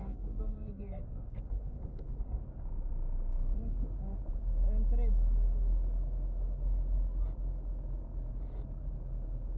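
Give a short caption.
Low rumble of a car's engine and road noise heard from inside the cabin while driving slowly. It swells and eases several times, with faint voices talking underneath.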